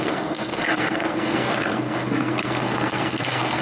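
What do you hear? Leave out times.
Irregular short scuffs and rustles of a horse being groomed: a brush swept over the coat, boots shifting on gravel, and brushes handled in a plastic tote. A faint steady hum lies underneath.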